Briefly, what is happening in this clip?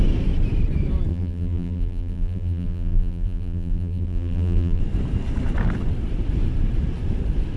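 Wind from the flight buffeting the camera's microphone on a tandem paraglider: a steady, loud, low rumble.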